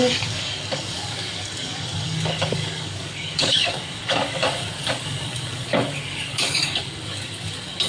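Parathas frying in oil on a flat griddle pan (tawa), a steady sizzle. A metal spatula scrapes and taps against the pan several times as the breads are flipped and pressed.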